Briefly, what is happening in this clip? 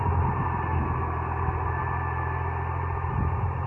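Diesel tractor engine running steadily under load as it pulls a tillage implement through the field, slowly growing quieter as it moves away. A few irregular low thumps, like wind buffeting the microphone, come through over it.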